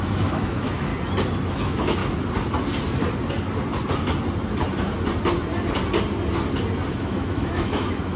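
Lalmoni Express intercity train passing through the station, a steady rumble with its wheels clattering over the rail joints in quick, irregular clicks.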